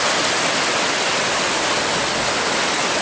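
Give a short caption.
Boundary Creek in flood: fast white water rushing steadily over and past its banks.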